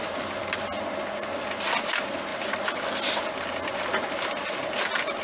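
Inside a vehicle driving slowly over grass: a steady hum with scattered light clicks and rattles, the sharpest a bit over one and a half seconds in.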